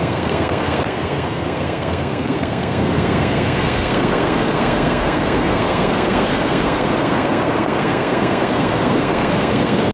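Ocean surf breaking and washing up a sandy beach, a steady rush that swells a little louder partway through, with two short clicks about half a second in. It cuts off abruptly near the end.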